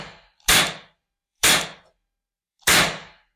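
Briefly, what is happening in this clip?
Toy cap-gun revolver firing plastic ring caps: seven sharp bangs, the first two close together.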